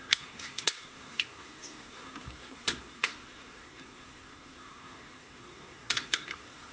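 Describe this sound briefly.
Scattered sharp clicks and clacks of a Hatsan Torpedo 150 Sniper under-lever gas-piston air rifle being cocked and its breech worked to load a pellet between shots.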